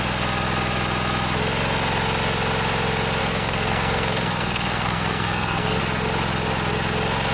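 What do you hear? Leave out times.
The stone splitter's engine runs steadily, driving its hydraulic pump.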